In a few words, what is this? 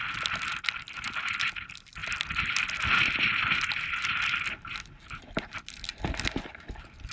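dog harness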